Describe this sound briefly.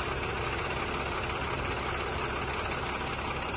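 Diesel engine of a HOWO 375 hp dump truck running steadily.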